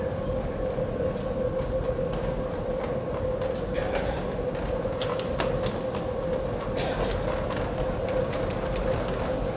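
Model electric trams running on a tramway layout: a steady hum with scattered light clicks, the wheels passing over rail joints and points.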